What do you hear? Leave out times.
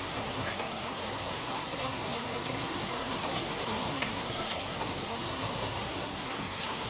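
Rain falling steadily: a dense, even hiss with scattered sharp ticks of drops.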